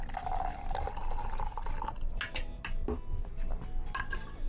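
Milk poured from an aluminium pot into a plastic cup, with a spoon scraping it along: a pouring trickle for about two seconds, then a few sharp clicks and knocks.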